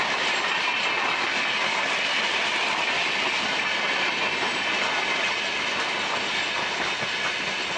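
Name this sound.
passenger train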